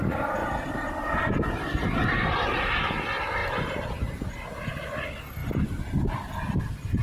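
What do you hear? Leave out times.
Model T-45 Navy Hawk jet flying by, its jet noise swelling and sweeping in pitch as it passes.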